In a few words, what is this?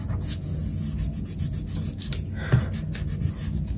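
pencil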